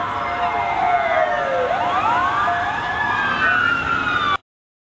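Police sirens wailing: several overlapping tones glide down and up in pitch, then cut off suddenly about four and a half seconds in.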